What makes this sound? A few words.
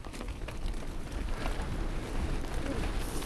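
mountain bike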